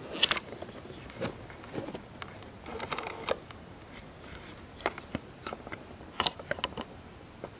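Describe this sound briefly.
Insects calling in a steady high-pitched drone, with scattered small clicks and taps over it.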